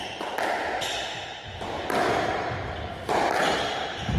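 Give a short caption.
Squash rally.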